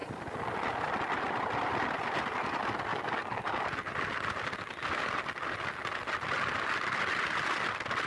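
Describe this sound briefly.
Heavy wind gusting on the microphone, a rushing noise that rises and falls.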